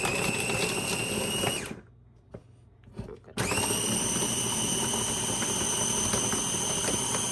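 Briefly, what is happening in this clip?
Electric mini food chopper's motor unit clicked onto the lid.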